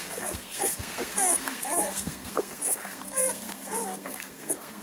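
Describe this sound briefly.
Newborn puppies squeaking and whimpering while they nurse at their mother: many short, thin squeaks that bend up and down in pitch, with small wet suckling clicks in between.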